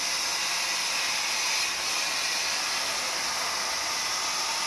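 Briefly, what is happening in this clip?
Cutting torch of a CNC steel-plate cutting machine running, a steady hissing rush.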